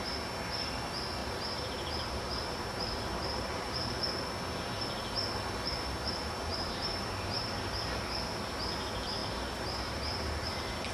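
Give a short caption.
Outdoor ambience: a steady low rumble and hiss.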